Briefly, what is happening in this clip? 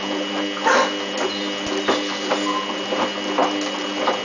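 Samsung WF8804RPA front-loading washing machine tumbling a wet sleeping bag during a rinse: a steady drum-motor whine with irregular thuds and sloshing from the load.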